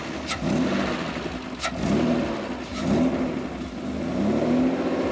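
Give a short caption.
A BMW M50B20 2.0-litre straight-six engine has just fired up and runs naturally aspirated, with the supercharger not yet driven. Its revs rise and fall unevenly several times.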